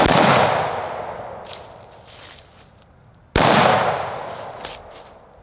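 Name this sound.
rifle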